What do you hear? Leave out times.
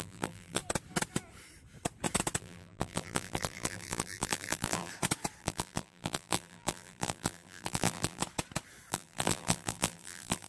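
Firecrackers and ground fireworks going off.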